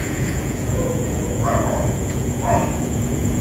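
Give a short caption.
A few short, faint animal calls.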